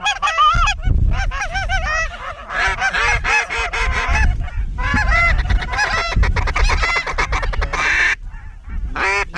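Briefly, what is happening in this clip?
Canada geese honking.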